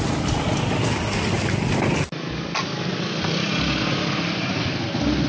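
Motorcycle engines running as bikes pass along the road. The sound changes abruptly about two seconds in, and near the end another motorcycle comes closer and gets louder.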